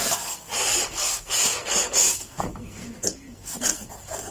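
Polystyrene foam packaging being slid out of a cardboard box and handled: a run of short, noisy strokes, fainter in the second half.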